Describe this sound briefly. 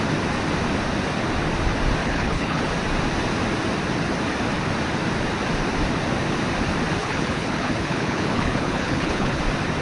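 Steady rushing of the Brooks River flowing fast over its shallows, an even hiss of moving water.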